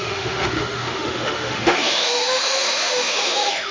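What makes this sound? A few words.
miter saw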